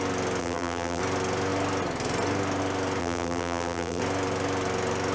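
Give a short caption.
Toro Personal Pace lawn mower engine spun over by a cordless drill on the flywheel nut.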